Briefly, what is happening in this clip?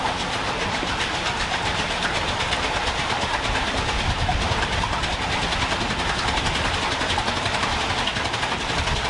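The Great Laxey Wheel, a 72-foot working water wheel, turning: a steady rush of water spilling through its buckets.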